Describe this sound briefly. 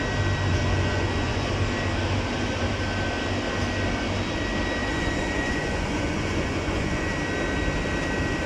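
Steady running noise of factory machinery in a membrane keypad print shop: a low hum with a thin high whine that comes and goes.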